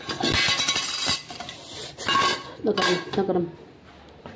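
Metal kitchenware clattering as a hot aluminium cake tin is handled with a wire pan gripper: a quick run of clinks and knocks over the first second and a half, then a few single louder clanks around two to three seconds in.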